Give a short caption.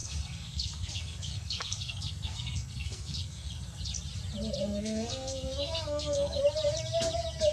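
Chicks peeping, many quick high cheeps overlapping, over a steady low rumble.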